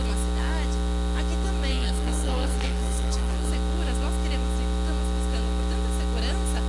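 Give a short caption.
Loud, steady electrical mains hum: a low buzz with many overtones that holds unchanged throughout and drowns out almost everything beneath it.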